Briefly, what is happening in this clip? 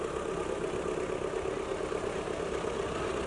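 Diesel tractor engines idling steadily with a rough, even rumble while two tractors are lined up and hitched for a tug of war.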